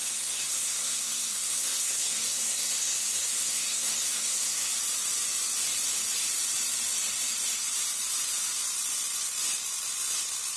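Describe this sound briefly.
Angle grinder with a cut-off disc grinding a spiral groove into a metal shaft that turns slowly in a lathe chuck, cutting a screw for a plastic extruder: a steady, high-pitched grinding hiss.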